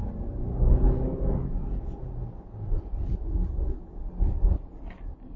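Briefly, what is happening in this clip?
Car driving along a road, heard from inside the car: a low engine and road rumble.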